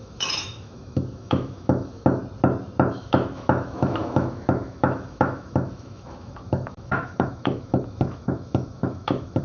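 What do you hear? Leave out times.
Stone pestle pounding cumin seeds in a stone mortar.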